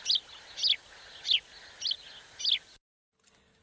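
A bird chirping five times, about every 0.6 seconds, each a short high note sliding down in pitch, over a steady hiss; it cuts off abruptly about three seconds in.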